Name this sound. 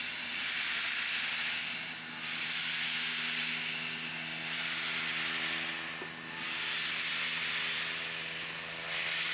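steam locomotive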